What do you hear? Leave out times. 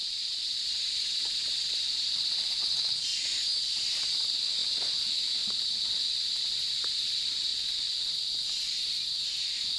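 Rainforest insects droning steadily: one loud high-pitched band with a fainter, higher one above it. Scattered faint clicks sound underneath.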